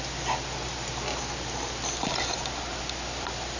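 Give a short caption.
Handling noise from a handheld camera being moved about: a few short clicks and rubs.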